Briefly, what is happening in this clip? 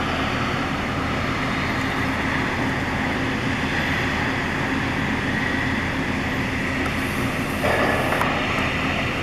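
Gas drilling rig running: a steady mechanical drone with a constant hum, broken by a few sharp knocks.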